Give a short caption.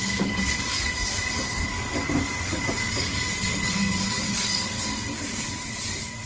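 Queensland Rail New Generation Rollingstock electric multiple unit running past along the platform, its wheels on the rails and a steady high-pitched whine.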